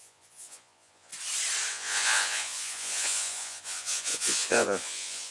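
A bare hand rubbing across the primed surface of a fiberglass truck fender flare, feeling for rough spots. The steady rubbing starts about a second in.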